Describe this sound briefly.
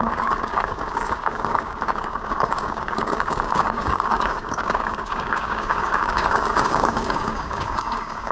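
Bicycle rolling over gravel and stone paving: a steady crunch of tyres on loose stones with frequent clicks and rattles.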